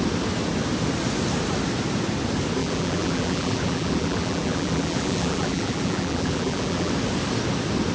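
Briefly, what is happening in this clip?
Whitewater of a fast, high-running river rushing over rocks and rapids: a dense, steady rushing of water, heaviest in the low range, with no let-up.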